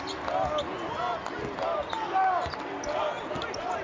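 Basketball being dribbled on a hardwood court, with short, repeated sneaker squeaks as players move.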